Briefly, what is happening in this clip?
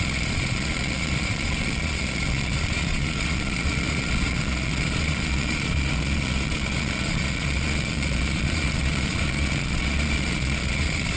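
1931 Indian 101 Scout's flathead V-twin engine running under way at a steady cruise.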